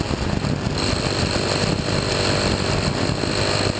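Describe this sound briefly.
Dirt-track race car's engine running hard lap after lap, its pitch rising and falling gently through the turns, heard through the car's onboard camera. The engine is running unrestricted, without its restrictor plate.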